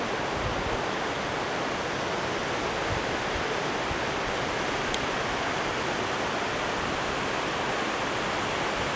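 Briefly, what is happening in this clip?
Steady rush of a shallow mountain stream running over stones.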